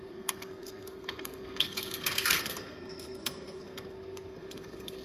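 Coins being fed into a bar video slot machine: a series of sharp clicks and a short clatter of coins running through the coin mechanism about one and a half seconds in, over a steady hum.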